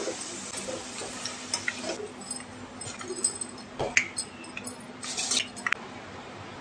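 Hot oil sizzling as par-fried potato sticks are lifted out with a wire-mesh spider strainer, with scattered light clicks and taps of the metal strainer against the pan. The sizzle dies down about two seconds in as the fries come out of the oil, and a few sharp crackles come near the end.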